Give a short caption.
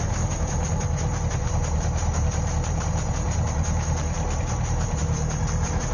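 Mitsubishi PS 100 four-cylinder diesel boat engine running steadily with the boat under way.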